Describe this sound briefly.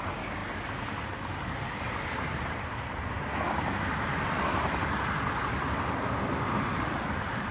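Expressway traffic: cars and trucks passing one after another, their tyre and engine noise swelling and fading as each goes by, with brief lulls between vehicles.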